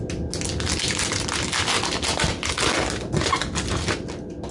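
Foil wrapper of a 2020 Donruss baseball card pack crinkling as it is torn open and handled, loudest about three seconds in.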